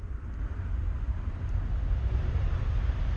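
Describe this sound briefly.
Wind buffeting the microphone.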